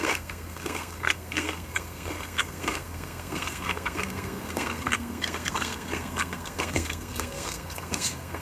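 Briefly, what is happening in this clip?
Close-miked crunching and chewing of crispy fried chicken coating.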